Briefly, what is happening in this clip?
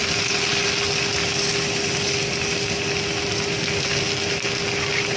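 Flour tortilla cooking on a cast-iron griddle over a gas burner: a faint steady hiss.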